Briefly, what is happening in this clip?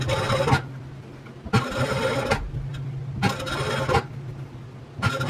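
Juki industrial single-needle lockstitch sewing machine stitching in about seven short runs with brief stops between them.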